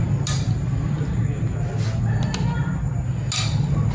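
Metal spoon clicking against plastic cups and a plate as jelly is scooped and dropped into the cups: a few short clicks spread out, the sharpest about three and a half seconds in, over a steady low hum.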